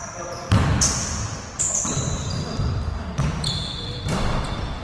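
A basketball bouncing a few times on a hardwood gym floor, with short high-pitched sneaker squeaks in between.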